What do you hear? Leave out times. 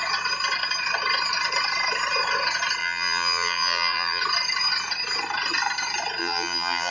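Truck-mounted borewell drilling rig running steadily as it drills, a constant high ringing whine over a rough churning noise as muddy water and rock cuttings pour out of the hole around the drill pipe.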